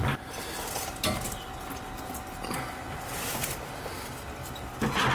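Footsteps down wooden cellar stairs, with scattered knocks and clatters of a plastic bucket being carried and handled. The loudest clatter comes near the end as the bucket is set down by the shutoff valves.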